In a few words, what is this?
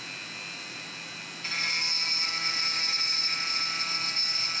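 rotary tool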